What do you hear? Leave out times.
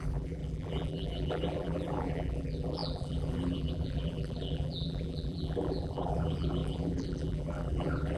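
Small birds chirping, with many short high notes and quick trilled runs, over a faint low steady rumble.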